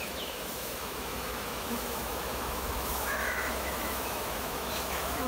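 A honeybee swarm buzzing steadily as it is hived, the bees crawling up a sheet into the hive box.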